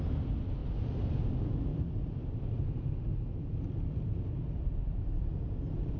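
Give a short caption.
Steady low rumble heard from inside a car's cabin.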